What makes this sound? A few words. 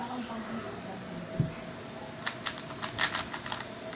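Rubik's cube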